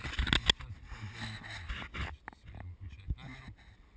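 Inside a car rolling slowly over a rough, wet dirt lot: a loud burst of knocks and rushing noise for about two seconds over the low hum of the engine, then a few lighter knocks.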